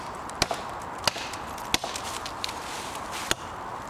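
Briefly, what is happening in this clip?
A large machete-style blade chopping into a standing sapling trunk.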